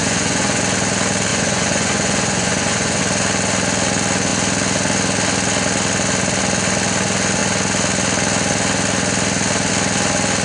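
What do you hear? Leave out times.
Small air-cooled engine driving a forage chopper, running steadily at a constant speed with no chopping heard.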